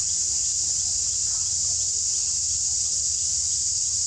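Steady, high-pitched drone of insects, without a break.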